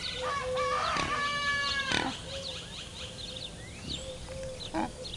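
A rooster crowing once, a long call about half a second in, while small birds chirp on and off around it.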